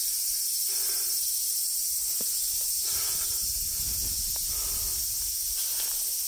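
A steady high-pitched insect chorus, with a few soft rustling steps in grass and a low rumble on the microphone about three and a half seconds in.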